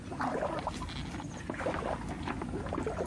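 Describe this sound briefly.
Irregular sloshing and splashing of feet and hands moving through shallow muddy water, over a steady low hum.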